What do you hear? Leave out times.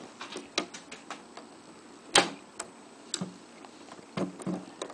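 Plastic Lego bricks clicking and knocking as the broken flipper of a Lego pinball machine is handled and pressed back together.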